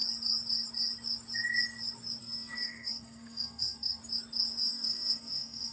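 Crickets chirping faintly in a steady, even pulsing rhythm of about four chirps a second, over a faint steady low hum.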